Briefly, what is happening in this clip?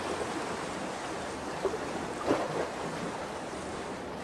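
Lake waves washing in steadily, with a few sharper splashes now and then.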